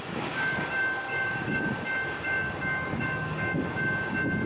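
Grade-crossing warning bell ringing in an even, repeating pulse, over the low rumble and knocking of a freight train on the rails.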